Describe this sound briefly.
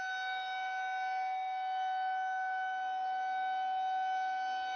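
Federal Signal 2001-130 rotating outdoor warning siren sounding a steady, single-pitched alert tone for a test. Its horn turns on the pole, so the loud tone swells and fades gently as it sweeps round.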